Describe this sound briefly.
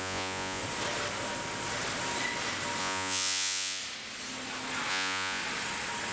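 Hot-rolling section mill for angle steel running: roll stands and roller table driving a red-hot steel bar, a loud steady industrial rumble and clatter with a faint hum.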